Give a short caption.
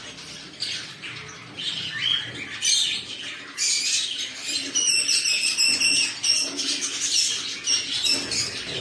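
Cockatiels chirping in quick, repeated short calls while a pair mates.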